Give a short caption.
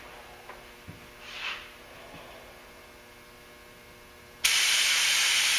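Gravity-feed paint spray gun hissing steadily as it sprays sealer over a car hood.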